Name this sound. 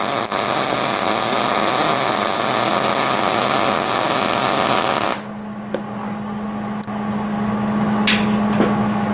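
MIG welder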